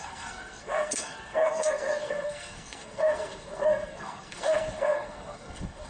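A dog barking over and over, starting about a second in, with a couple of sharp clicks among the first barks.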